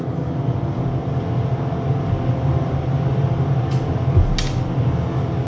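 Steady low hum, with a few small sharp clicks in the second half as a screwdriver works the screws of a wall outlet's cover plate.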